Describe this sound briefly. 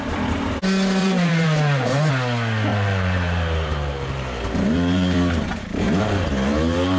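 Two-stroke enduro dirt bike engines: a steady idle.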